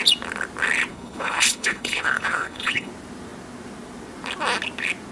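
Budgerigar chattering and warbling in quick bursts of chirps and scratchy, gliding notes, with a pause of about a second and a half midway.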